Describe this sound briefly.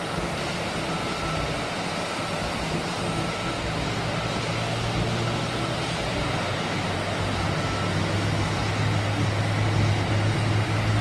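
Airbus A320 jet engines running.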